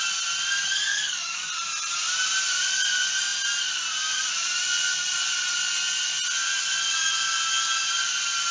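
FuryBee F36 mini quadcopter in flight: its small motors and propellers give a steady high whine that wavers in pitch as it manoeuvres, briefly dipping in loudness about one and a half seconds in.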